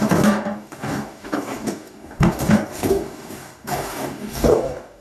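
Cardboard rustling and scraping, with several sharp knocks, as a boxed aquarium filter is pulled out of a cardboard shipping carton and handled.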